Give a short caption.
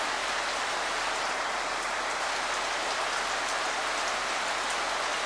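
Steady heavy rain falling, an even hiss with the odd separate drop ticking through it.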